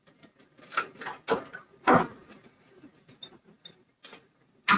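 A handful of irregular clicks and knocks. The loudest is a thump about two seconds in, and another pair comes near the end.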